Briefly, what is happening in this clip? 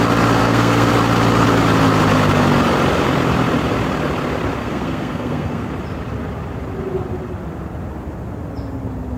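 Electric motor and blade of a Lawnmaster 36-volt lawnmower converted to Milwaukee 18-volt Li-Ion packs, starting up with a steady hum and whir.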